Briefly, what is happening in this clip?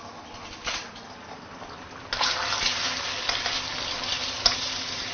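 Eggs frying in hot oil in a stainless steel wok, sizzling.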